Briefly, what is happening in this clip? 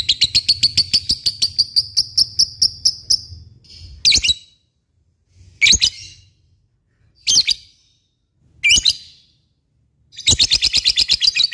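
Lovebird ngekek: a long, fast chatter of sharp repeated chirps.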